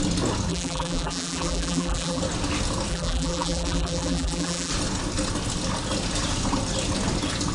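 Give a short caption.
A steady rushing noise, water-like, with a low hum under it and a few scattered clicks and knocks.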